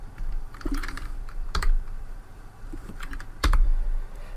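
A few scattered clicks of computer keyboard keys, several a second apart, over a low steady hum.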